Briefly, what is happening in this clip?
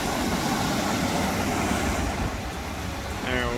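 Steady outdoor background noise: a low rumble with hiss over it, rising and falling in strength.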